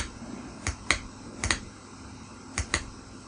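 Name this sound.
computer mouse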